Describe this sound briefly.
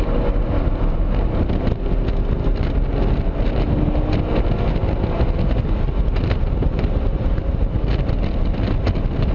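A 2007 BMW Z4 M Coupe's inline-six pulling hard on full throttle, heard from inside the cabin, with an aftermarket aFe intake.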